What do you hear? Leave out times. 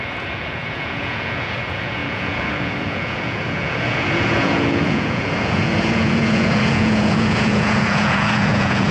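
Boeing 767 twinjet's engines spooling up to takeoff thrust.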